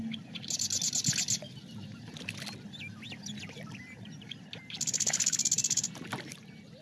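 Animal calls: two bursts of a rapid, high-pitched pulsing trill, about a second each, one near the start and one about two-thirds of the way through, with scattered short chirps over a low rumble.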